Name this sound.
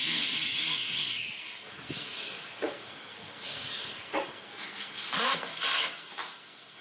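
power tool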